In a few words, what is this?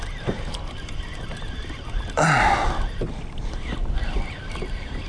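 man grunting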